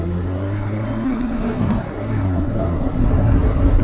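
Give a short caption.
Honda CBR125R's small single-cylinder four-stroke engine heard on a ride.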